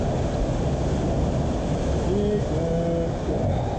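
Loud, steady rush of ocean surf churning through a rocky gutter, with wind rumbling on the microphone.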